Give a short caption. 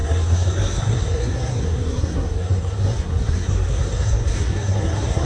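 Tatra 815 6x6 trial truck's diesel engine running with a steady low rumble as it crawls over a steep off-road section, with crowd chatter underneath.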